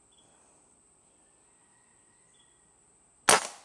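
A single shot from an Umarex Komplete NCR .22 air rifle, powered by a Nitro Air cartridge, about three and a half seconds in: one sharp crack that dies away within half a second.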